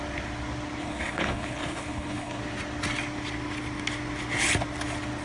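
Plastic DVD case and disc being handled: a few sharp clicks and a brief rustle over a steady low hum.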